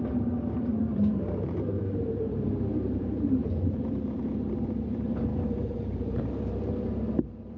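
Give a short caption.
Forklift engine running under load.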